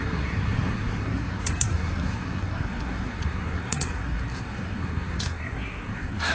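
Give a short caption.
A dog-training clicker giving short sharp clicks a few times, marking the dog's steps onto the stool, over a steady low outdoor rumble with faint bird chirps.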